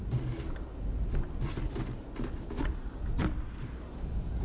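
Hard-drive tray sliding into a Synology DS416 NAS drive bay, with plastic rubbing and several light knocks. The loudest is a sharp knock about three and a half seconds in as the tray is pushed home.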